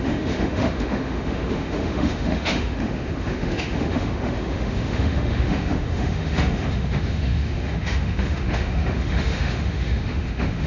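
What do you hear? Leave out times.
Diesel freight locomotive's multi-tone air horn sounding a long, a short and a long blast at a level crossing, with the crossing bell ringing underneath.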